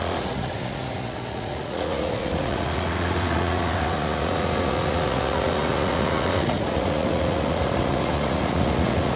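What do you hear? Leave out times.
2021 Yamaha MT-07's parallel-twin engine on its stock exhaust accelerating from low revs up through the gears.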